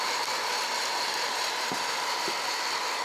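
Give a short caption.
Hot-air coffee roaster running mid-roast: a steady fan whir and hiss with a thin high whine as it blows air through the beans, its chaff cover off. A few faint clicks now and then.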